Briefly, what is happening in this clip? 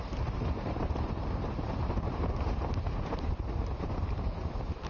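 Strong wind buffeting the microphone, a steady low rumble with a few faint clicks scattered through it.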